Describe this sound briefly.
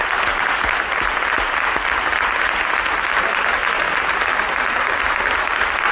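Audience applauding.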